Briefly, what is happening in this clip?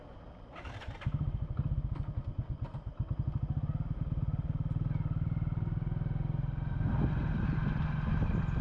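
Vehicle engine running.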